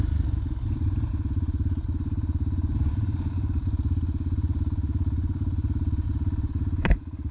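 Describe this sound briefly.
Dirt bike engine running at idle, a steady low rumble, with a few sharp clicks and knocks at scattered moments.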